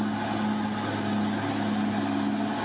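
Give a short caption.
Caterpillar D6R XL bulldozer's diesel engine running steadily as the machine pushes dirt.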